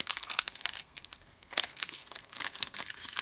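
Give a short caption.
Plastic food wrapper crinkling in the hands around a bun being eaten, in two runs of rapid crackles.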